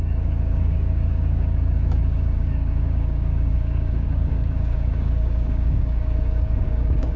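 Narrowboat's diesel engine running at a steady pitch under way, with a heavy low rumble.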